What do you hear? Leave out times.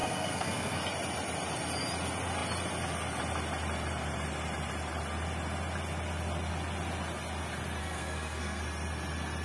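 Heavy diesel engines of mining machinery, a large mining dump truck driving with a bulldozer close by, running with a deep, steady drone.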